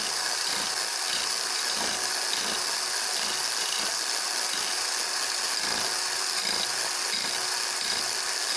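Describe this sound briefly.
Electric reciprocating power scraper (Biax type) running with its blade scraping the metal gib of a Bridgeport mill in a steady, pulsing rhythm of strokes, taking down high spots to bring the surface flat.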